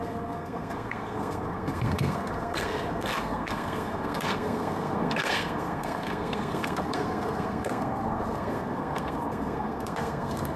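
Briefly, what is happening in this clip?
Scattered metal clicks and clacks of slip-joint pliers gripping and twisting a seized cordless drill chuck.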